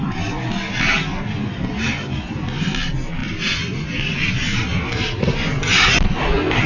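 Rubbing and scraping handling noise close to the microphone, with short rustles and a louder scrape about six seconds in, as a gloved hand handles a freshly landed needlefish.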